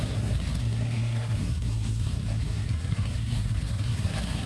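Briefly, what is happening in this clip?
Several ATV engines running and revving as the quads plough through deep bog mud. A steady low engine note holds throughout.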